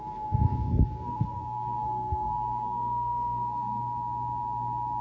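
Emergency Alert System attention signal from a television's speaker: two steady tones sounded together, announcing a flash flood warning, cutting off suddenly just before the end. A few low bumps about half a second in.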